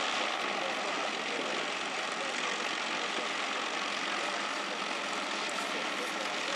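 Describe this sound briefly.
Avro Lancaster's four Rolls-Royce Merlin V12 engines running as the bomber taxies up and past, a dense propeller-and-engine drone.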